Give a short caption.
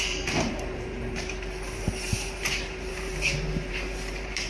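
Irregular clicks and clacks of pattern template frames being handled and slid on a pattern sewing machine's table, over a steady machine hum.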